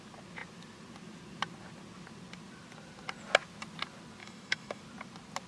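Scattered, irregular sharp ticks and crackles of dry leaf litter, a few at first and more often towards the middle. A low steady hum comes in suddenly near the end.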